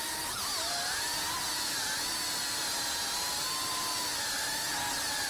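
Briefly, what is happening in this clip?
FPV quadcopter's motors and propellers whining at speed, the pitch wavering with the throttle.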